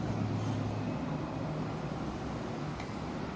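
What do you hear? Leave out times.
Steady low hum of road traffic.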